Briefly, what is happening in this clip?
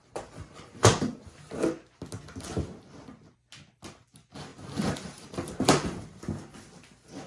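A large cardboard shipping box being opened by hand: a knife slitting the packing tape, cardboard rustling and scraping, and a scatter of sharp knocks and taps as the flaps are worked.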